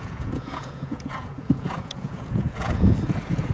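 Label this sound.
horse hooves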